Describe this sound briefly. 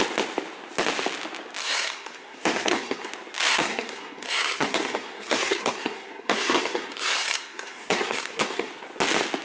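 Fireworks display: a dense, rapid run of sharp bangs and crackling that keeps going with only brief lulls.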